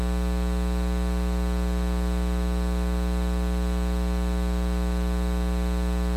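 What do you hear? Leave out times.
Steady electrical mains hum: a low buzz with many overtones that does not change, with no speech audible over it.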